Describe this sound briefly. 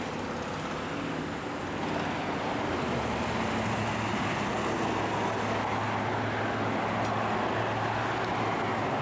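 Road traffic: cars and SUVs driving past with tyre noise and engine hum.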